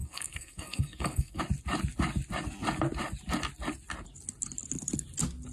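Flat-blade screwdriver scraping and prying at the corroded brass contacts of an old ceramic lamp socket in quick repeated strokes, about four a second, then a few sharp metallic clicks near the end, the last one loudest.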